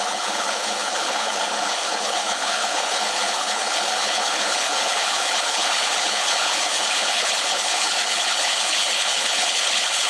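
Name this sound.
electric motor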